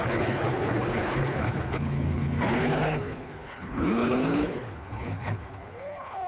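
Monster truck's supercharged V8 engine revving hard in two loud surges, a second or so apart, with the revs falling away near the end.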